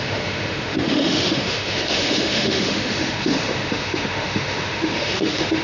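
Blue plastic bucket scraping and knocking over a stone floor as a Labrador puppy shoves it with its nose: irregular scrapes and clatters.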